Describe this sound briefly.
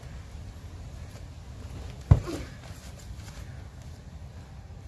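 Pillows whacking during a pillow fight.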